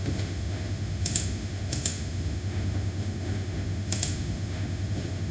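A handful of short, sharp clicks from a computer keyboard and mouse, a second or two apart, over a faint low steady hum.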